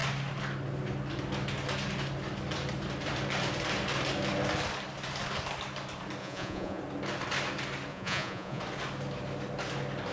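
Newspaper rustling and crackling unevenly as it is held against a face and blown by an electric desk fan, with the fan's steady low hum underneath.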